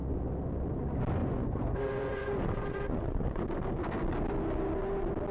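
Loud, steady vehicle running noise inside the cab, with a horn sounding for about a second about one and a half seconds in. Near the end, as the vehicle runs off the road onto the grass verge, short knocks and rattles set in.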